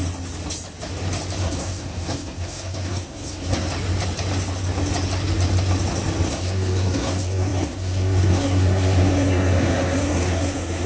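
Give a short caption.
Diesel passenger train running past close by.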